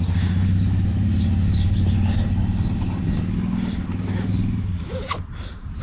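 A motor vehicle's engine running with a steady low hum, fading out about four and a half seconds in. A few light clicks follow as a tie-down strap and its buckle are handled.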